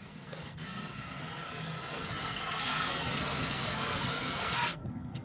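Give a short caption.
Cordless mini chainsaw running and cutting through a green branch.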